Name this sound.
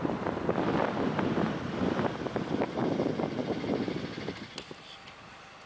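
wind noise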